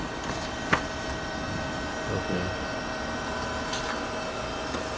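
Canon imagePRESS C1 colour copier running, a steady fan hum with a few thin, high steady whining tones. There is one sharp click about a second in.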